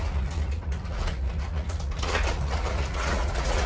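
A plastic shipping bag crinkling and rustling as it is opened and a swimsuit is pulled out of it, busiest in the second half.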